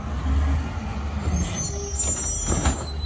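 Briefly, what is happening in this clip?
Front-loader garbage truck diesel engine running and revving. The hydraulics whine, rising and falling in pitch as the front arm and cart lifter work, with many clanks and bangs from carts and the lifting can.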